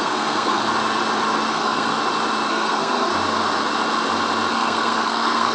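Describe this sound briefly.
Countertop blender motor running steadily, puréeing beetroot, boiled potato and white sauce into a smooth soup.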